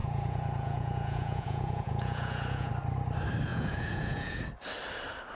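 Yamaha MT-09's three-cylinder engine running steadily, with a steady whine over the engine note; the engine sound drops away abruptly about five seconds in.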